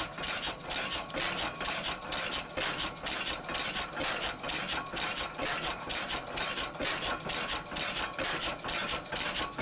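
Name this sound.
stationary engine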